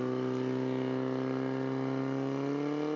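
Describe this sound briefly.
Portable fire pump engine running hard as it drives water through the attack hoses.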